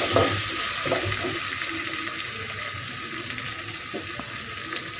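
Oil sizzling steadily in a metal kadai as a tempering of dals, ginger and green chilli fries, with a ladle stirring against the pan in the first second or so.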